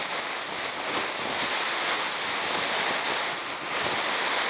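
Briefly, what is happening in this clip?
Surf breaking on a sandy beach: a loud, steady rushing noise.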